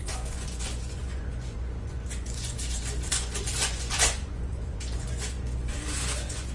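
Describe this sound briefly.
Foil wrappers of Panini Donruss Optic basketball card packs being torn open and crinkled by hand, with the cards handled and flicked through.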